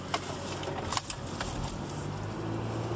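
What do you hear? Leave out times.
Car engine and road noise heard from inside the cabin as the vehicle pulls away from an intersection and speeds up, the hum growing steadily louder.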